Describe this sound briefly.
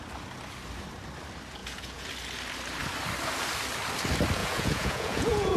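Car driving along a muddy track: a steady low rumble with tyres splashing through mud and puddles, and wind buffeting the microphone.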